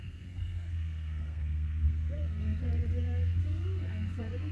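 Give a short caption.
Indistinct voices of people talking.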